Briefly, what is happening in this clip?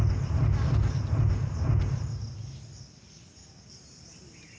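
Dry fallen leaves crackling and rustling, with scattered sharp clicks, as a hand reaches into the leaf litter and picks wild mushrooms.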